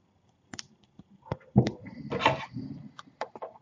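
LEGO Technic plastic pieces being handled and fitted together: pins pushed into a liftarm and a wing panel pressed on, giving a string of small sharp clicks with a brief rustle of handling near the middle.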